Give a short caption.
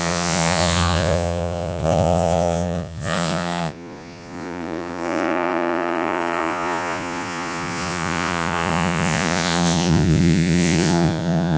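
Historic rally cars at hard throttle on a tarmac stage, one after another, their engine notes climbing and dropping through gear changes and lifts as each comes up the road and passes close by.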